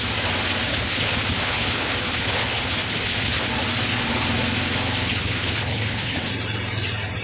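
Steady rain falling on grapevine leaves, an even hiss with a low steady hum underneath; the hiss thins out near the end.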